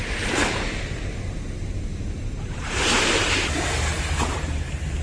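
Small waves washing onto a sandy shore, with a swell about half a second in and a fuller wash around three seconds in.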